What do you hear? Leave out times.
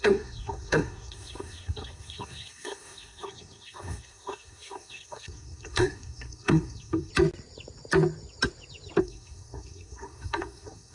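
Machete chopping green bamboo.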